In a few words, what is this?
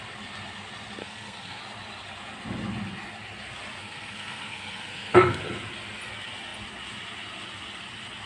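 utensil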